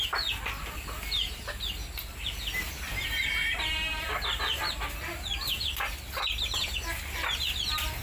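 Chickens feeding: small chicks peeping with quick high chirps throughout, a chicken giving one short cluck about three and a half seconds in, and a few sharp taps of beaks pecking grain off the concrete floor.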